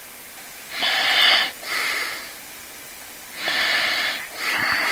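A person breathing close to the microphone: two slow in-and-out breaths, each a soft pair of airy hisses, about three seconds apart.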